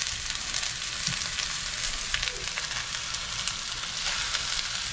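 Tuna burger patties sizzling in olive oil in a pan at medium-high heat: a steady frying hiss with faint scattered crackles. The pan is hot enough to sear.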